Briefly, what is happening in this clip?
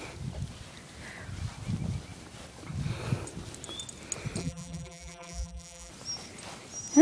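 A person and a leashed dog walking on grass.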